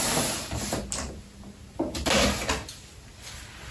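A large cardboard box being handled and turned on a desk: a scraping rush lasting about a second, then a second, louder scrape about two seconds in.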